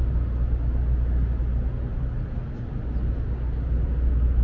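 Steady low engine rumble over a constant outdoor city background.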